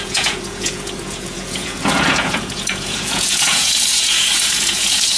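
A breaded piece of food sizzling in hot oil in a pan, with a few light clicks of chopsticks against it. The sizzle swells to a loud, steady hiss about three and a half seconds in as the piece is turned over.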